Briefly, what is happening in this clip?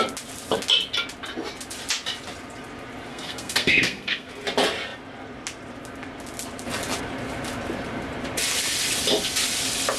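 Minced meat sizzling in hot oil in a wok while a metal ladle stirs and scrapes it.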